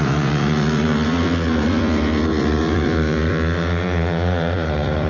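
Motorbike engine running hard while riding, its note shifting a few times as the revs change.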